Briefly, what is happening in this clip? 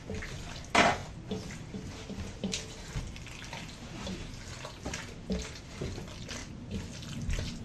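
Wooden spoon stirring a thick mix of beans, lardons and tomato sauce in an enamelled cast-iron casserole.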